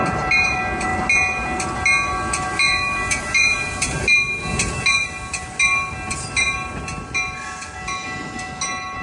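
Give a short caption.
Metra commuter train at the station, its rumble under a steady ringing.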